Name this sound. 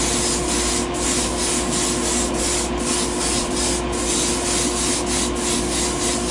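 airbrush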